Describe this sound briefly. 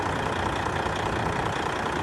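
Detroit Diesel Series 60 12.7-litre inline-six turbodiesel idling steadily.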